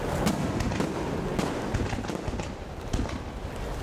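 Aerial firework shells bursting: a run of sharp bangs at uneven intervals, the loudest about half a second in and just after three seconds, over a steady background noise.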